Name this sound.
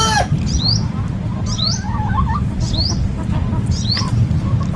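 rooster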